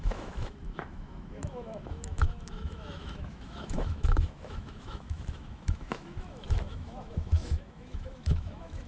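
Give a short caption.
Irregular low thumps and sharp knocks from someone walking and moving about with a body-worn camera on a dirt path, with faint voices in the background.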